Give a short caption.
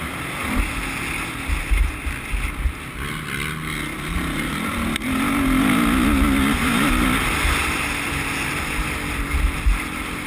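Dirt bike engine running hard on a motocross track, its pitch rising and falling again and again as the rider opens and closes the throttle through the turns and jumps, with heavy low rumbling thumps on the on-board microphone.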